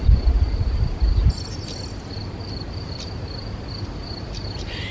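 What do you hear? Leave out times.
A cricket trilling steadily with a fast, even pulse, with short falling bird calls now and then.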